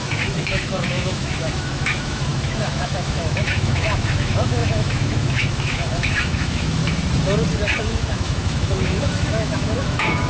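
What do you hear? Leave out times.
Nasi goreng (Indonesian fried rice) sizzling in a large wok over a gas flame, with a metal spatula scraping and clinking against the wok as it is stirred.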